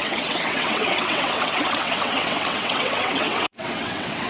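Steady rush of running water from a stream, even and unbroken; it breaks off for an instant near the end, then carries on.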